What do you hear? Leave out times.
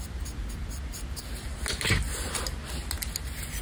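Foam-tipped swab rubbing over a small chip on a circuit board, faint repeated scratchy strokes, to clean dust off its markings.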